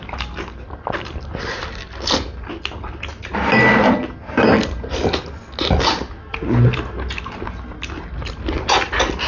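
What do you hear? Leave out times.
Close-miked eating sounds of people chewing fish curry and rice eaten by hand, with many irregular mouth clicks and smacks.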